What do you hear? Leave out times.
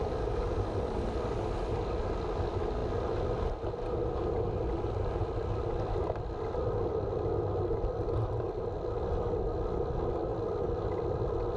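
Steady wind rush over a handlebar-mounted camera on a moving road bicycle, mixed with tyre and passing-traffic noise.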